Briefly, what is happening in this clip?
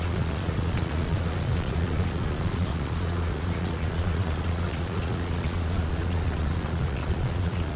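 Steady rain falling on a water surface, with a low rumble underneath.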